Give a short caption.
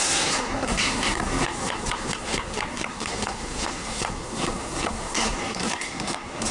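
Chef's knife slicing an onion on a plastic cutting board.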